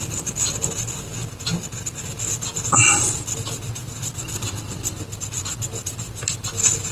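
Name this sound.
blending stump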